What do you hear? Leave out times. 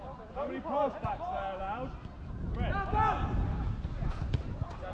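Five-a-side footballers shouting to each other across an outdoor pitch, with sharp thuds of the ball being kicked.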